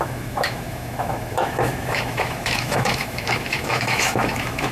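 Screwdriver turning a pop bumper's mounting screw into its metal bracket under a pinball playfield while the assembly is pressed down. It gives a run of irregular small clicks and ticks, busiest from about one and a half seconds in until near the end.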